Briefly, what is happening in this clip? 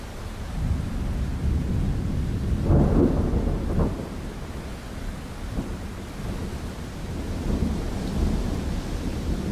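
Thunderstorm: steady rain hiss with rolling thunder.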